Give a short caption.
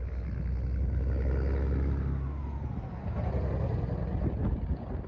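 Semi truck's diesel engine working hard as the rig drives close past, black smoke puffing from its stacks. The engine's steady low note builds to its loudest, drops in pitch as the tractor goes by, and the trailer's wheels rumble past before the sound fades.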